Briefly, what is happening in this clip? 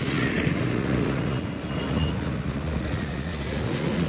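Engines of a convoy of motor vehicles running steadily as it moves along, with voices in the background.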